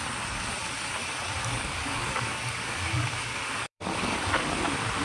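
Steady running noise of a vehicle moving along a road, with wind buffeting the phone microphone. The sound cuts out completely for a split second about three and a half seconds in.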